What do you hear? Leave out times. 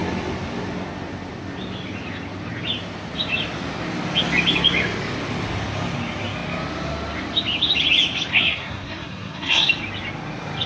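Caged red-whiskered bulbuls singing in short, separate chirping phrases.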